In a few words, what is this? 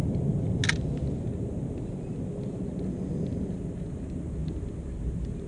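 wind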